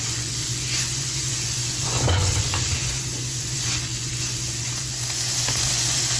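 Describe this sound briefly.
Food sizzling in a hot frying pan, with a few clicks and knocks of a utensil against the pan.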